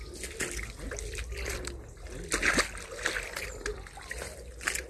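Feet wading through shallow water over a gravel bed, splashing step by step, with the biggest splashes about halfway through and again near the end.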